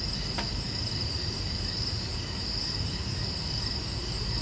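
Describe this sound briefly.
Crickets trilling in a steady, high, continuous chorus, with a faint low rumble underneath.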